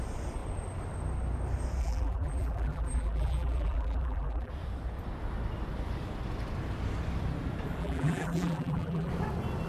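Street traffic heard from a moving bicycle: a steady low rumble of road and vehicles, with a motor vehicle's engine passing louder about eight and a half seconds in.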